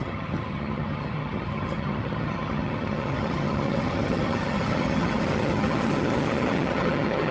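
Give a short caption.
VR Sr3 (Siemens Vectron) electric locomotive passing through a station.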